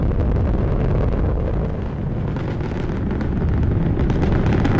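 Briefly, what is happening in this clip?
Space Shuttle Discovery's solid rocket boosters and main engines in ascent.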